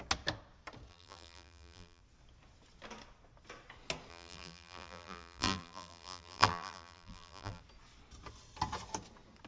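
Hard plastic knocking, clicking and rubbing as a refrigerator water filter head and its plastic cover are handled and pushed into place, with one sharper knock about two-thirds of the way through.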